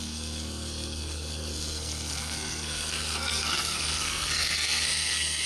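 Water jet from a blue washdown gun hissing and splashing, getting louder about two and a half to three and a half seconds in as the stream strikes the concrete sidewalk instead of the grass, then dropping off suddenly at the end.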